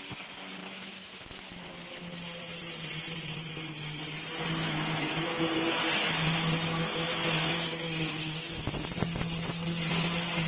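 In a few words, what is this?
welding arc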